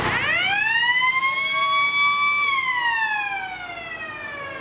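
A siren winding up, rising in pitch to a peak about two and a half seconds in, then slowly falling as it runs down.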